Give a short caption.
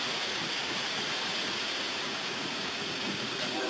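Locomotive cab noise as the train runs along the track.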